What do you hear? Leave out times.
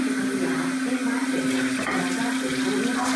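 Water running from a bathroom sink tap as a steady hiss over a steady low hum.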